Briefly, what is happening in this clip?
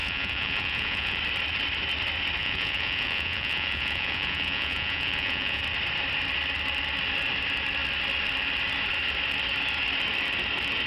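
Loaded iron-ore hopper cars of a long freight train rolling past on steel rails: a loud, continuous, steady rumble of wheels on track.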